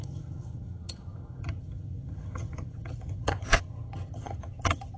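Irregular clicks and taps of a nut driver on a metal bolt and the plastic pedestal of a pool pump, over a steady low hum that cuts off near the end.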